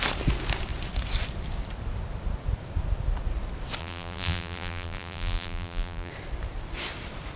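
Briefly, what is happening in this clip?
Footsteps and handling noise in dry leaf litter: irregular spells of crunching and rustling in dead leaves, with quieter gaps between them.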